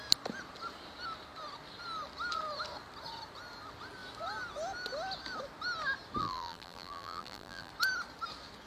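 Several young puppies whining together, a continuous stream of short, high, overlapping cries. A sharp click about half a second in, and another near the end.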